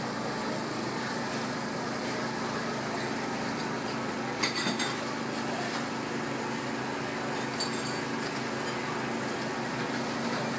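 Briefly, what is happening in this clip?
Construction-site engine running steadily.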